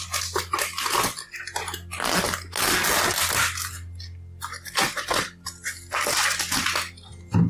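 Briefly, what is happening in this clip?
Clear plastic shrink-wrap being torn and peeled off a book slipcase.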